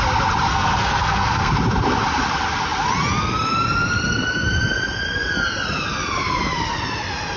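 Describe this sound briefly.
Emergency vehicle siren, first in a fast yelp.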